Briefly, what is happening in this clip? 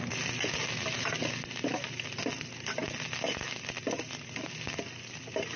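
Garlic and red onion sizzling as they sauté in oil in a stainless steel pot, with a metal ladle stirring and clinking against the pot many times.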